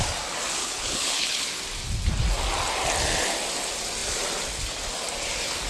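Hose spray nozzle spraying water through a wet horse tail and onto brick paving, a steady hiss of spray and splashing. Low rumbles on the microphone near the start and about two seconds in.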